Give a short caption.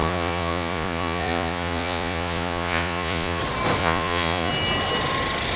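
Car assembly hall noise.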